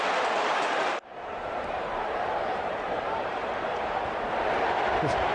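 Stadium crowd noise from a football match. A loud crowd roar cuts off abruptly just over half a second in at an edit, and a quieter, steady crowd murmur follows.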